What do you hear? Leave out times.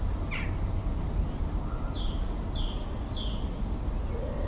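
Birds calling.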